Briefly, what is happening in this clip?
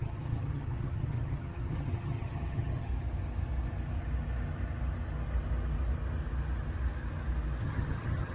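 Low, steady rumble of an idling diesel engine.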